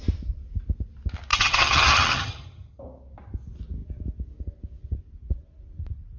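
Dry dog kibble poured from a scoop into a stainless steel bowl: a brief rattling rush of pellets about a second in, among light knocks and taps of the bowl and scoop being handled.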